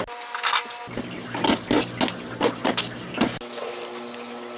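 Plastic grow pods and sponges handled and pushed into the holes of a hydroponic grow deck, giving about ten short clicks and taps, most of them between one and three and a half seconds in.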